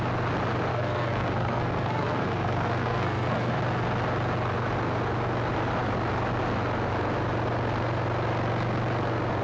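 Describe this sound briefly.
Loud, steady drone of a vehicle cruising at highway speed: a constant low engine hum under road and wind noise.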